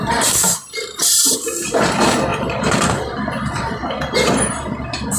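Small metal parts clinking and rattling in plastic trays as they are picked and sorted by hand, in irregular bursts over a steady low machine hum.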